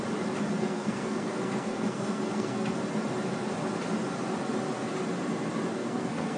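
Komori Lithrone LS 529+C five-colour sheetfed offset press with coater running: a steady, even mechanical noise with a low hum.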